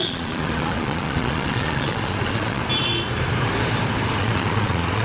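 Steady city road traffic: cars and other vehicles driving past, with two short horn toots, one near the start and one about two and a half seconds in.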